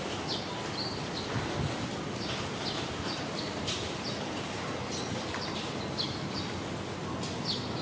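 Small birds chirping on and off in short, high, falling notes, over a steady high-pitched whine and a low hiss of background noise.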